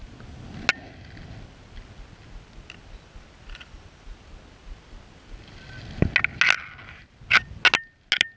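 Camera handling noise: sharp clicks and short scrapes close to the microphone, one click about half a second in, then a cluster of loud clicks in the second half.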